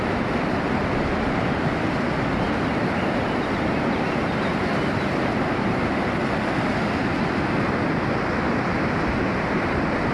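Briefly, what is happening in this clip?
River in flood rushing past: a steady noise of fast, high, muddy water.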